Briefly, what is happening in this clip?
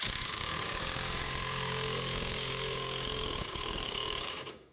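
Metal tool clinks and knocks as a C-frame ball joint press is set up over a new ball joint.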